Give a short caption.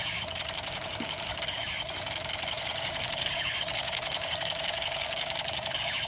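Electric toy pistol firing continuously: a steady, very rapid mechanical rattle and buzz that does not let up.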